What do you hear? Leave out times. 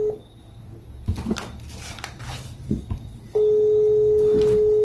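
Telephone ringback tone of an outgoing call.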